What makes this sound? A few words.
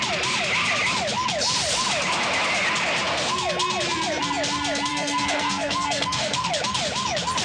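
police siren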